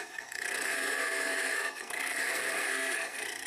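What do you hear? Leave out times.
Small wood lathe running while a hand-held turning tool cuts the spinning miniature workpiece.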